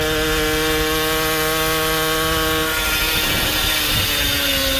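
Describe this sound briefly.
Single-cylinder two-stroke engine of a Puch Maxi moped with an expansion-chamber pipe, running at steady high revs while being ridden.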